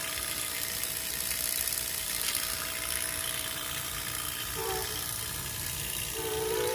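Vacuum pump running steadily while it evacuates an air conditioner's refrigerant lines, a low rumble under a thin steady tone. A louder horn-like tone sounds briefly about four and a half seconds in and again, longer, near the end, and then the sound cuts off suddenly.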